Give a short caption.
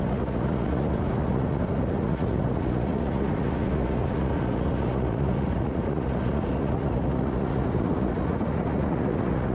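Motorcycle riding at a steady speed: the engine's faint steady hum sits under loud, even wind and road noise on the microphone.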